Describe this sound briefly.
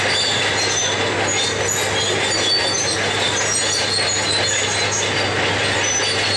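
Caterpillar D6 crawler dozer working: its diesel engine runs steadily under load while the steel tracks clank and squeal in short, high-pitched bursts, over and over.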